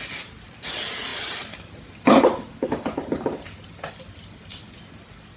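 Aerosol hairspray can sprayed in one steady hiss lasting about a second. About two seconds in comes a sharp knock, the loudest sound, followed by a few soft handling noises.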